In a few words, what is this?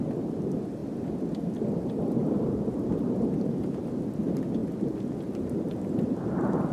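thunder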